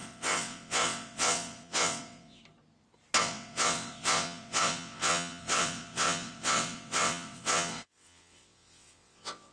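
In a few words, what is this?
hammer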